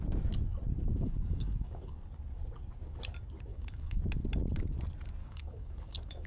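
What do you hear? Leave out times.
Close-up eating sounds: chewing, with many small sharp clicks of chopsticks against plates and bowls.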